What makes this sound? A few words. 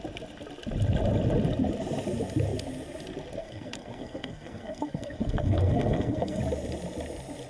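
scuba bubbles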